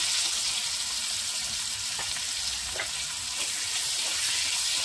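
Potato wedges frying in hot oil in a kadai: a steady sizzle, with a few faint clicks and a spatula stirring them near the end.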